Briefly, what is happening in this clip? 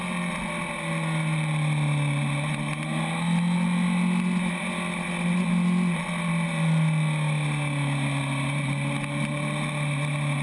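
Honda CBR sportbike's inline-four engine from an onboard camera: running at a standstill.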